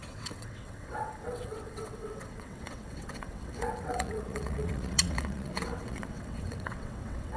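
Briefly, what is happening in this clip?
Small shaggy dog gnawing a large dried bone: faint scraping and scattered sharp clicks of teeth on bone.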